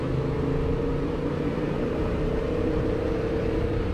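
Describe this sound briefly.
Yamaha MT-07's parallel-twin engine running under way at road speed, its pitch rising and falling as the throttle opens and closes.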